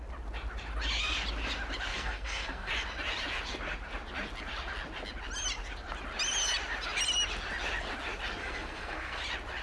berlin, paul linke ufer - landwehrkanal, ducks and seagulls
someone feeds ducks and seagulls
Berlin, Germany, 1 January 2010, 13:40